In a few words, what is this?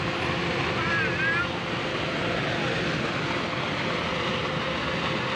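rushing noise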